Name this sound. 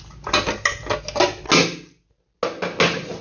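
slime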